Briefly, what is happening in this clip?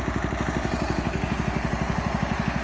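KTM Duke 250's single-cylinder engine idling steadily through a Prospeed Viper stainless full-system exhaust with a carbon end cap, run without a dB killer.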